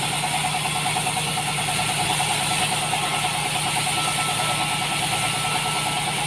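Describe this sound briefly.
Large 36-inch sawmill bandsaw running steadily as its blade saws a salam wood log into beams.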